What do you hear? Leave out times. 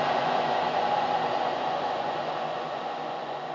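Small drum coffee roaster's cooling fan blowing steadily through the cooling tray of freshly dropped beans.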